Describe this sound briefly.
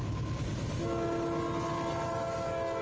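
CSX freight train's diesel locomotive sounding its chime air horn for a grade crossing over the low rumble of its engines.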